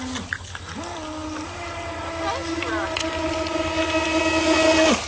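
Electric motor of a Cheerwing RC racing boat whining as the boat runs across the water. The pitch steps up with the throttle and holds high for several seconds, then drops away and cuts off near the end.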